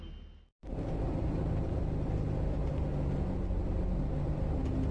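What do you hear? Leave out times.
Airport apron shuttle bus driving, heard from inside the crowded passenger cabin: a steady low engine rumble whose tone rises and falls a little.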